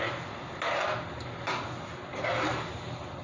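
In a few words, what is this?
stirring utensil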